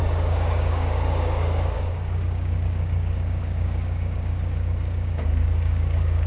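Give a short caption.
Narrowboat's diesel engine running steadily at low revs, a deep unbroken hum heard from on board.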